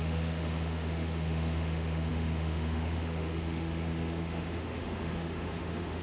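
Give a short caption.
Kubota rice combine harvester's engine running steadily under load as it harvests, a continuous low hum.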